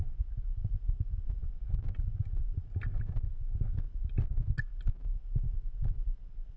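Wind buffeting a body-worn GoPro's microphone as a steady low rumble that eases briefly near the end, with scattered light knocks and clicks from carried gear.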